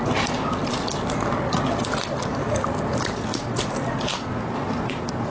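Shell of a large marinated raw crustacean cracking and snapping as it is pulled apart by hand, in a dozen or so sharp, irregular clicks, the loudest a little past the middle.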